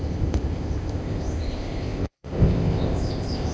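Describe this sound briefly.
Outdoor street ambience heard while walking.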